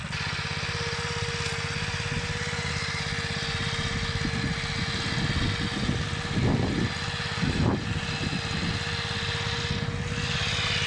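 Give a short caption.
Walking tractor engine running steadily while pulling a potato planter.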